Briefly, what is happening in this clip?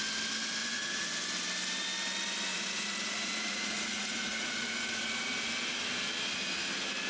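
Electric 600-size Roban Hughes MD500 scale RC helicopter spooling up.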